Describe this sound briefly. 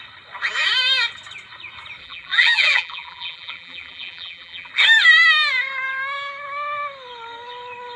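Civet call of the kind played as a hunting lure: two short, wavering, cat-like cries.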